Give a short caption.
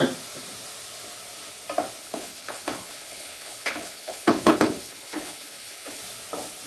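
Chopped carrot, onion and celery sizzling steadily in olive oil in a pot, while a wooden spoon stirs them.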